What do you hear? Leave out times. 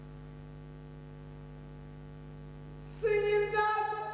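Steady electrical mains hum on the recording.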